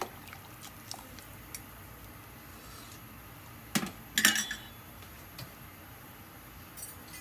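Metal ladle clinking against a stainless steel stockpot while stirring broth: a light clink under half a second in, a louder pair about halfway, and another shortly after. A steady low hum runs underneath.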